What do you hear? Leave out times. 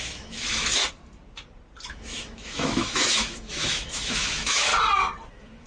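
Hand wiping wet paint onto a rough plastered wall: a run of irregular rubbing, swishing strokes.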